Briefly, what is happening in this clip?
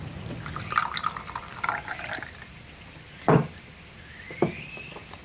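Tea poured from a ceramic teapot into a small teacup, with short rising sounds as the cup fills. Crockery knocks and clinks on the wooden table.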